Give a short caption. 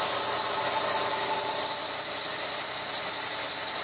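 Bridgeport milling machine running steadily, its spindle turning a precision boring head that is boring out the cylinder of a 1980 Yamaha DT100 two-stroke motorcycle engine. A continuous machine hum and whine, with the cutting noise of the boring bar in the bore.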